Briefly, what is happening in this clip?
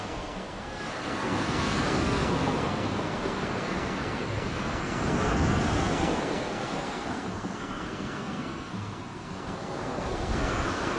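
Small waves breaking and washing up a sandy beach.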